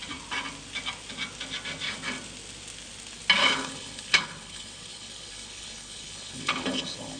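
Meat sizzling steadily in a hot frying pan on a gas grill, with metal tongs clicking and scraping against the pan as pieces are turned; two sharp clacks a little past the middle and another near the end are the loudest.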